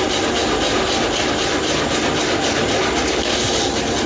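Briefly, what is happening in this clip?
Simpson Chubby 2 badger-hair shaving brush scrubbing a thin, watery soap lather over stubble: a faint, continuous scratchy rubbing.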